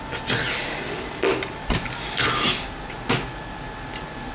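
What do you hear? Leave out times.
Hands moving while signing: sharp taps as hands meet, a few times, and soft rustles and breathy puffs as hands brush together and against a shirt.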